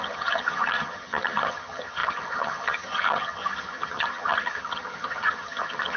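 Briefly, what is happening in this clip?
Kayak paddle strokes in the water, with many small irregular splashes and drips and water slapping against the hull of a sit-on-top kayak.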